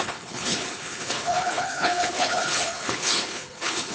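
Clear plastic bag crinkling and rustling as it is pulled and stretched off a PC case. About one and a half seconds in, a rooster crows once, faintly, for about a second.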